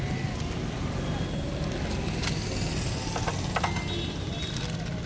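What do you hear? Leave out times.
Street traffic: a steady low rumble of passing vehicles with several short horn toots.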